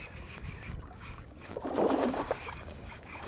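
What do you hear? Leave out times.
Water sloshing against a concrete seawall in a few short swells, while a small spinning reel is wound in against a hooked fish.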